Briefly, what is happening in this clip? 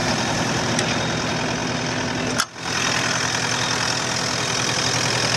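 Kubota SSV65 skid steer's four-cylinder diesel engine idling steadily.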